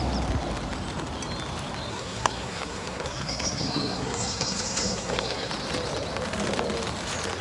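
Light rain falling, a steady soft hiss with scattered small ticks. A single sharp click comes about two and a half seconds in, and birds chirp briefly around four seconds in.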